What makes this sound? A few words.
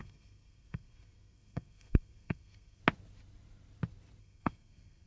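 knocks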